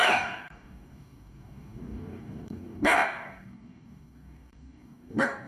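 Dachshund barking: three single barks, a couple of seconds apart.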